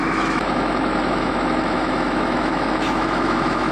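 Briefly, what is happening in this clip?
Diesel engine of a Manitou MBL 745 HTS backhoe loader running steadily as the machine works.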